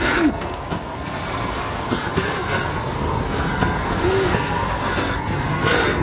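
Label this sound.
breathing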